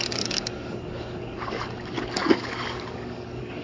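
Fishing reel clicking in a brief burst at the start while a hooked carp is played, then a single sudden thump about two and a half seconds in, over a steady low hum.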